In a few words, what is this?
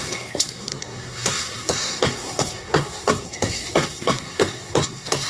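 cement lumps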